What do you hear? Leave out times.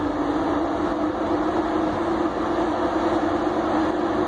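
GBRf class 73 electro-diesel locomotive starting its English Electric 4SRKT diesel engine.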